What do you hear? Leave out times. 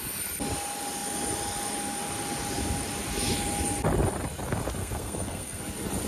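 Jet airliner noise on an airport apron: a steady whine over a rough low rumble.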